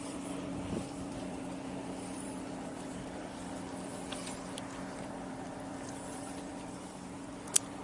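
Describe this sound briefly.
Steady low hum of an idling motor-vehicle engine.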